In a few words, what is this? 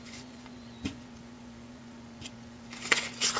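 paper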